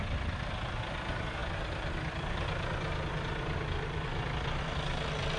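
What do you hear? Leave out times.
Heavy diesel truck engine idling steadily.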